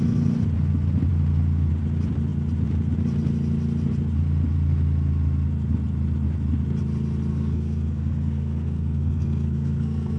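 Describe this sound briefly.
2021 Triumph Speed Twin 1200's parallel-twin engine running through British Customs Turnout exhaust tips while under way.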